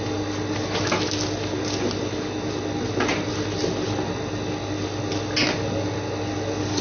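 Steady low hum of an industrial sewing machine's motor left running while the fabric of a bag is shifted and turned by hand, with fabric rustling and a few soft knocks; no stitching.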